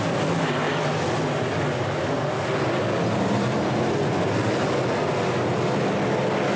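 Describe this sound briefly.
Semi-late model dirt race cars' V8 engines running hard around the dirt oval, loud and steady throughout.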